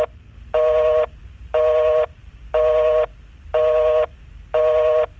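Telephone busy signal: a steady two-tone beep about half a second long, repeating about once a second, meaning the line is engaged.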